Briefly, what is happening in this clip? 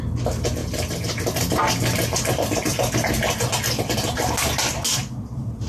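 Scattered knocks and clatter of kitchen containers and dishes being handled and set down on a counter.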